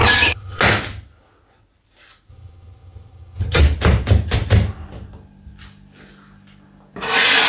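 A knife scraping diced turkey ham off a plastic cutting board into a frying pan, then a quick run of knife chops through a red onion on the board, about half a dozen sharp knocks. Near the end, one scrape of chopped onion from the board into the pan.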